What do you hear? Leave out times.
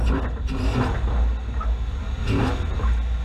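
Offroad 4WD being driven over a rough forest track: a steady low engine and driveline rumble with repeated knocks and clatters as the vehicle bounces over the uneven ground.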